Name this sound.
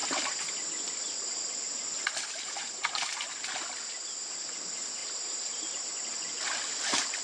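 water splashing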